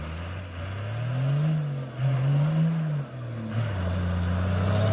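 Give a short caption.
Old rat rod pickup engines through loud exhaust. First one held at steady high revs while its tyres spin.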